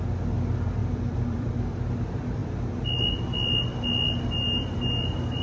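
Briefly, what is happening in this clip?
Double-deck electric suburban train standing at the platform with a steady low hum.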